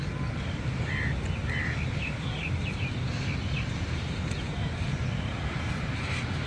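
Steady low outdoor rumble with a few faint, short, high chirps in the first half.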